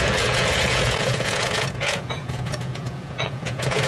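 Dry short pasta poured from a glass container into a pan of water: a dense rattle as the pasta slides out over the first second, then a few separate clicks as the last pieces tip out.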